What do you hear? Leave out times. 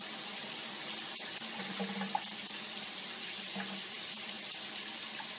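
Shower water spraying onto a cat standing in a bathtub.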